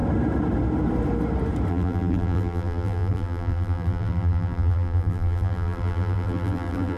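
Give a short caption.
Airbus A220-300 rolling out on the runway after landing, heard inside the cabin.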